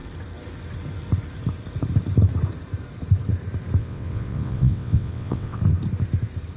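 Irregular low thumps, several a second at uneven spacing, over a steady low hum.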